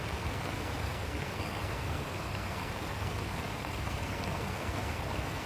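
Steady rain falling on garden plants and wet ground, an even unbroken hiss.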